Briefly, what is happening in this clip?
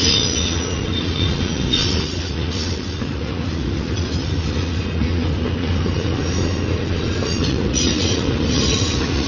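Double-stack intermodal freight train rolling past, a steady heavy rumble of wheels on rail.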